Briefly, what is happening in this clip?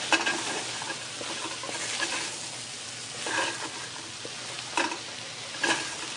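Curried saltfish and onions sizzling in a pot as chunks of raw pumpkin are added and stirred in with a wooden spoon, with scattered knocks and scrapes of the spoon against the pot.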